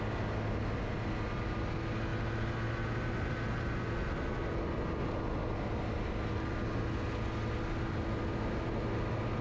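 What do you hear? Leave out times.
A Porsche 944's four-cylinder engine is heard from the outside of the car, running at fairly steady revs with a slowly drifting pitch, over the rush of tyres on loose dirt.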